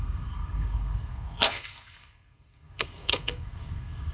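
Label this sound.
air rifle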